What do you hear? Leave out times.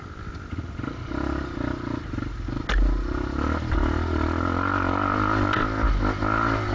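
Dirt bike engine revving up and down without pause as it rides a rough, muddy single-track, with a few sharp knocks along the way.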